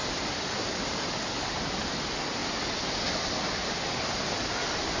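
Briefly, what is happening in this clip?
Rushing water of the Düden River's rapids and waterfall: a steady, even roar of white water that does not change over the whole stretch.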